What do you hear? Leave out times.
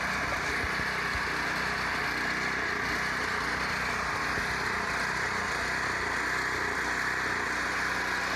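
John Deere 724D two-stage snowblower running steadily, its engine driving the auger and impeller as snow is thrown out of the chute.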